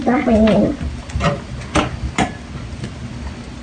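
A soft child's voice murmuring near the start, then a few short sharp clicks about half a second apart, then quiet.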